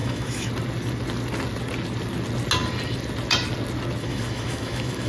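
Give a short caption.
Taro leaves in coconut milk simmering in an open pan, a steady soft sizzle over a low hum.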